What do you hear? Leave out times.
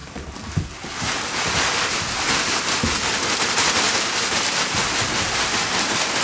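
Dry wood shavings pouring out of a plastic sack onto a sheet-metal tray: a steady rustling hiss.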